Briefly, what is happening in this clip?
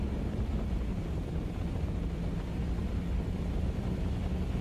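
Lotus Elise Series 3 engine pulling hard on a race track, its note rising under acceleration and dropping off several times with braking and gear changes, under heavy wind and tyre noise in the open cockpit.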